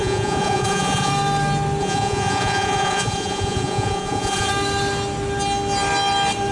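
CNC router spindles whining steadily as the bits cut bamboo boards. Louder rasping surges of cutting come about two and a half seconds in and again near the end.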